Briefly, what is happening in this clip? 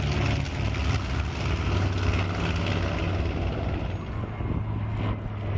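B-25J Mitchell bomber's two Wright R-2600 Twin Cyclone radial engines running as it flies past, a deep steady drone with propeller rush.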